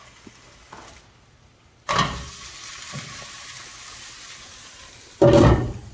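Freshly flipped crêpe sizzling in a non-stick frying pan on a gas burner, the sizzle starting abruptly about two seconds in and holding steady. Near the end, a short loud clatter as a glass lid is set on the pan.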